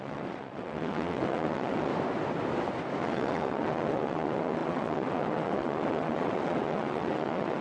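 Strong hill wind buffeting the microphone: a steady rushing noise that dips briefly and builds back up about a second in.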